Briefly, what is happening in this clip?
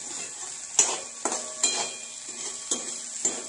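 A spatula scraping and knocking against a metal kadhai as chopped onion is stirred and sautéed in sizzling oil, the pan ringing briefly after the stronger strokes.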